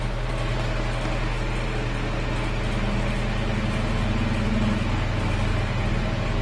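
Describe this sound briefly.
Steady mechanical hum with an even hiss over it, like an appliance running in a small room.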